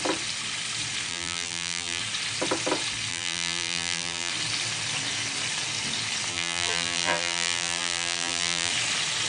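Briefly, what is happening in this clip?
Floured pieces of toothed smelt sizzling steadily in hot oil in a frying pan, with about four brief crackles scattered through.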